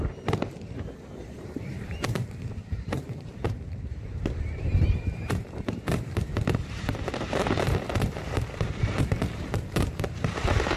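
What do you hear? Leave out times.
Fireworks display at close range: aerial shells bursting with sharp bangs and crackling.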